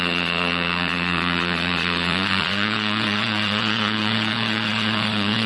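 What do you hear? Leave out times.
Ultralight aircraft engine and propeller running steadily.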